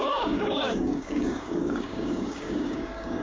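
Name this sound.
man's voice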